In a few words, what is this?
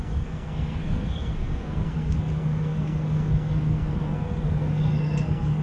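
outdoor ambience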